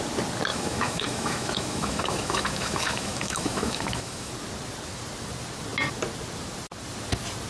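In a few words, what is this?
chewing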